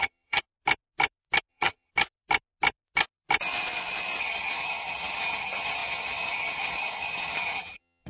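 A clock ticking, about three ticks a second, then an alarm clock ringing loudly and steadily for about four seconds before it cuts off suddenly.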